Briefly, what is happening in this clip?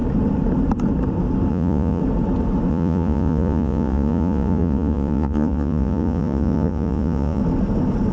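Steady rumble of wind and tyre noise on a camera riding on a road bicycle.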